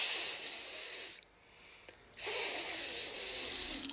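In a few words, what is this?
human hiss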